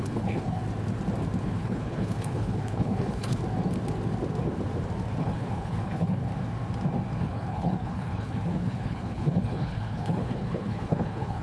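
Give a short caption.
700 Series Shinkansen running at speed, heard inside the passenger cabin.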